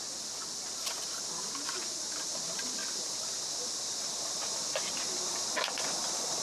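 Steady high hiss with a few short, sharp knocks scattered through it, the loudest a quick double knock about five and a half seconds in.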